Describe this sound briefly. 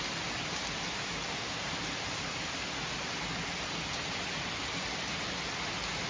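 Steady rain falling: an even, unchanging hiss.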